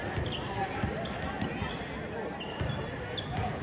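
A basketball being dribbled on a hardwood gym floor, bouncing repeatedly, with sneakers squeaking and spectators talking.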